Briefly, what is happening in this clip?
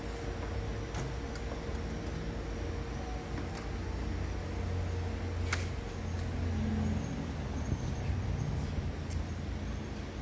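Steady low rumble of running machines in a coin laundromat. A few sharp clicks are heard as wet laundry is pulled out of a stainless front-loading washer's drum.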